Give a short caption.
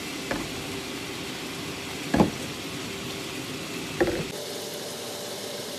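Chicken frying in a pan, a steady sizzle.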